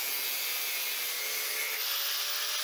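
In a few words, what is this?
angle grinder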